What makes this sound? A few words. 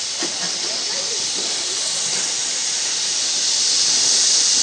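steam locomotive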